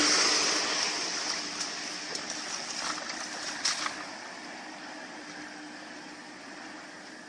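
Muddy water splashing and sloshing as hands grope about in a shallow flooded field, loudest at the start and dying down, over a steady low hum with a few small knocks.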